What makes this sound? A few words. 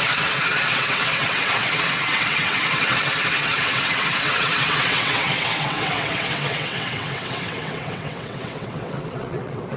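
angle grinder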